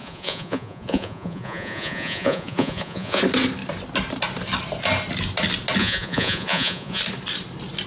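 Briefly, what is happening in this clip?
Knife scraping the scales off a whole hilsa fish in a stainless steel sink.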